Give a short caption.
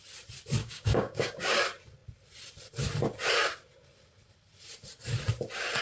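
Food being handled and prepared on a kitchen counter.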